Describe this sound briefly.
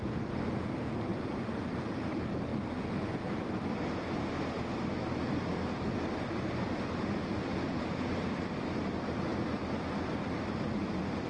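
Steady rush of water and wind buffeting the microphone aboard a small boat on open harbour water.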